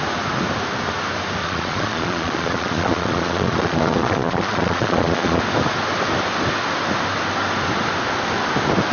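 Steady hiss of heavy rain with a passenger train rolling slowly past. Louder buffeting comes from about three and a half to five and a half seconds in and again briefly near the end.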